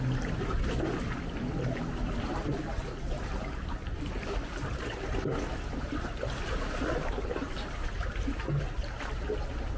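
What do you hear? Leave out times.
Sea water lapping and trickling around a paddled sea canoe beside a rock cliff, with a few sharp splashes.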